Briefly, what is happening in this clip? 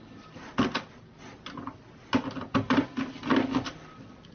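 Phillips screwdriver turning out motherboard screws from a steel PC chassis: rapid metallic clicking and grinding in several bursts with short pauses between them.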